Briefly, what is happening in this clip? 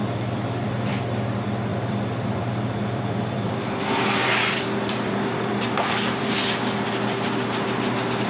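Steady low mechanical hum of kitchen equipment, its pitch shifting a couple of times.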